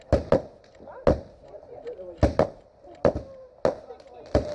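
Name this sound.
fireworks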